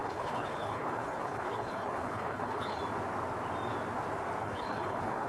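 Steady outdoor background noise, a low even rumble, with short high bird chirps repeating about once a second.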